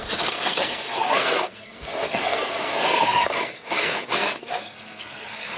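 Small electric motor and gear drive of a radio-controlled rock crawler whining in short spurts that rise and fall in pitch as it is throttled up a rock face, over a steady high whine and a rough hiss.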